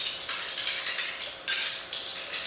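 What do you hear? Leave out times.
A corgi's claws clicking and pattering on a tiled floor as it moves about.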